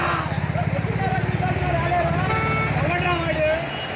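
Untranscribed voices of people talking over the steady, rapidly pulsing rumble of a vehicle engine running close by.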